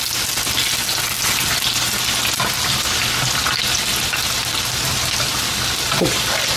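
Egg rolls deep-frying in vegetable oil at medium-high heat: a steady crackling sizzle with scattered pops. A few light knocks of metal tongs as the rolls are turned over.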